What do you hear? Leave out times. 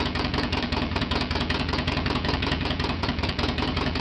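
2007 Harley-Davidson Sportster 1200 Custom's V-twin with Vance & Hines exhaust, started from cold: a few faint clicks.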